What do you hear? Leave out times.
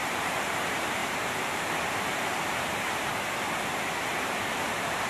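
Whitewater rapids of a fast mountain river, a steady loud rushing of water pouring over boulders.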